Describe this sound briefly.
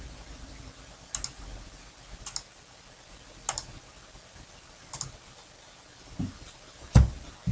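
Computer mouse button clicks.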